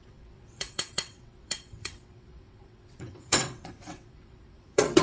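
A white ceramic serving spoon tapping against a pot and plate as chicken feet are dished out: a few sharp clinks, then a louder clatter. Near the end a glass pot lid is set onto the pot with the loudest rattling clatter.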